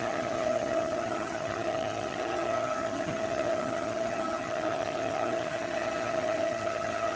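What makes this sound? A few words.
floor scrubber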